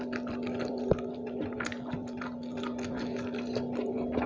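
Close-up chewing and wet mouth smacking of a mouthful of rice and fish eaten by hand, a run of small irregular clicks and squishes. A steady low hum runs underneath.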